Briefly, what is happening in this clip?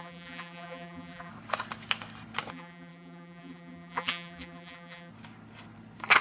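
Clear plastic film crinkling and crackling as it is handled and peeled from a smartphone's back and screen, with scattered sharp clicks and taps.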